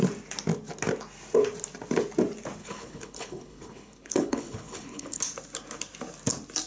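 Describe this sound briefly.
Cardboard and plastic toy packaging being handled and pulled apart to free the toy: irregular clicks, knocks and crinkles.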